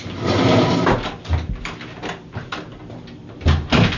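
A person hurrying away from a desk: a rough scraping rush of noise in the first second, a few scattered knocks and steps, then a loud door bang near the end.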